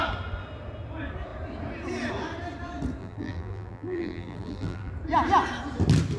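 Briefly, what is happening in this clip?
Footballers shouting and calling to each other during play.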